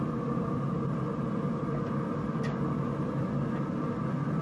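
Pit Boss Pro Series pellet grill running at cooking temperature, its fan giving a steady, even hum, with one light click about two and a half seconds in.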